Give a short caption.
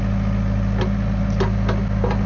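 Mini excavator's diesel engine running steadily as the bucket and hydraulic thumb pinch a single small rock from a stone pile.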